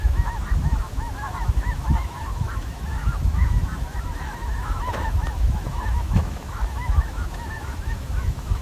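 A flock of geese honking faintly, many short calls overlapping throughout, over a low wind rumble, with a few light clicks.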